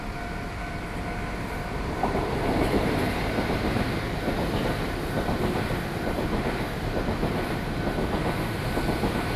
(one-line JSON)
{"title": "Sec., Zhongshan Rd., Shulin Dist., New Taipei City - On the bridge", "date": "2012-07-08 11:17:00", "description": "Traveling by train, On the bridge, Railway crossings, Traffic Sound\nSony PCM D50+ Soundman OKM II", "latitude": "24.98", "longitude": "121.40", "altitude": "28", "timezone": "Asia/Taipei"}